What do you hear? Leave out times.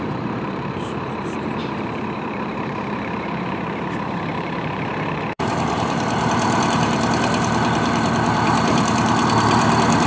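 Fire truck engines running at idle.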